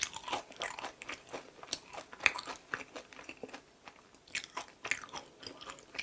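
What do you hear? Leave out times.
Biting and chewing a fried green tea injeolmi bread: repeated crackling crunches as the crisp crust breaks, between softer chewing of the chewy, cream-filled inside.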